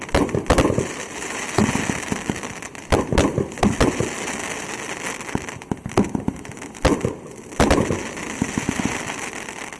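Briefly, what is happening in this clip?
Consumer fireworks finale firing: a rapid, irregular string of loud bangs from bursting shells, often several in quick succession, over a continuous crackling hiss.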